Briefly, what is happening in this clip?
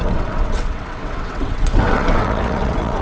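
Fat-tire electric bike on the move: wind rumbling on the microphone over a steady motor hum.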